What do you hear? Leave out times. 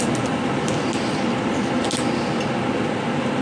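Small knife peeling the shell off a chestnut: a handful of short, sharp cracks and scrapes of the shell, spaced irregularly, over a steady low background hiss.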